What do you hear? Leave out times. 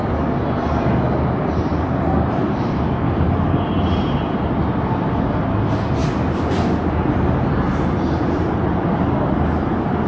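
Steady loud background rumble and hiss.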